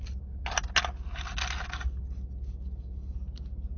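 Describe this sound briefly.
Small metallic clicks and clinks of a clipper blade being handled and squeezed in a hand tool for setting its sockets.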